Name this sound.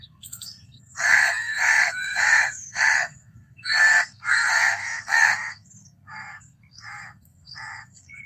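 bird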